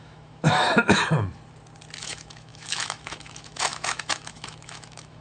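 A brief man's vocal sound, like a cough, about half a second in, then a foil Topps Chrome trading-card pack crinkling and tearing open in the hands for about three seconds.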